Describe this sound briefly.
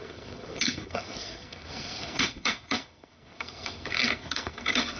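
Irregular sharp metal clicks and taps as hand tools work loose the clutch perch on a motorcycle's left handlebar.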